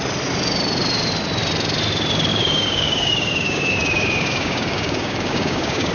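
Westland Wasp helicopter's turbine engine and rotor running, with a high whine that falls steadily in pitch.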